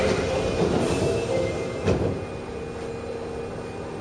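Osaka Subway Midosuji Line 21 series train running, heard from inside the car: a steady rumble of wheels on rail with a held tone from the running gear. There is a single knock about two seconds in.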